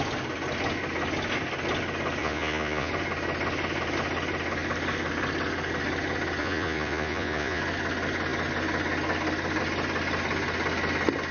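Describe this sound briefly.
A steady engine-like drone that runs throughout.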